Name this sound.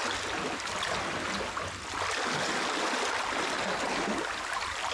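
waves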